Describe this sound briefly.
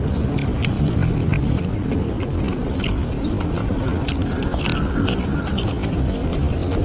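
Close-mic'd eating of grilled catfish by hand: many short wet clicks of chewing and lip-smacking over a steady low rumble.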